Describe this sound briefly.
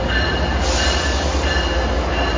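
MBTA MPI HSP46 diesel locomotive arriving at a platform, its low engine drone growing louder as it approaches and passes.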